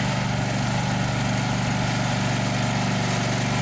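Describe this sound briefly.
Engine of a Terramite T7 compact tractor-loader-backhoe running steadily while the backhoe boom and bucket are worked.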